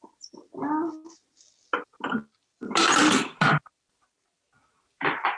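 Hard plastic Thermomix lid being handled, scraped down and set back on the steel mixing bowl: a few light clicks and knocks, then a louder scraping clatter about two and a half seconds in that ends in a sharp knock, and two more small knocks near the end.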